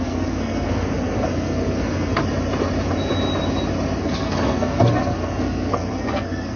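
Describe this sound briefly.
Volvo EC210 excavator's diesel engine running steadily under working load as it digs and swings rock. Scattered knocks and scrapes of rock against the steel bucket come through at irregular intervals.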